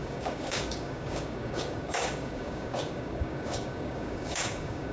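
Plastic hula hoops spinning in one hand, giving a series of sharp, irregular clacks as the hoops knock in the hand. The two loudest clacks come about two seconds in and near the end.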